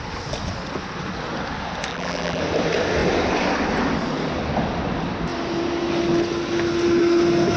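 Low rumble of passing vehicle traffic. A steady hum comes in about two-thirds of the way through and begins to drop in pitch near the end, like a vehicle going by.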